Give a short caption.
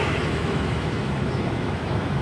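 Street traffic: motorcycle engines running and passing over a steady hum of road noise.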